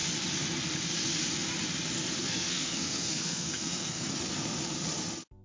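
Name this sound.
sizzling meat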